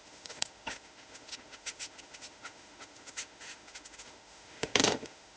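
Copic marker nib scratching in short, irregular strokes on mixed-media sketchbook paper while colouring, with a single sharp click early on. About four and a half seconds in there is a louder, brief rustle as the hand and marker leave the page.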